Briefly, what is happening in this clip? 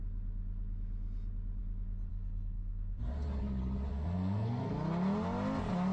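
Audi RS3's turbocharged five-cylinder engine heard from inside the cabin.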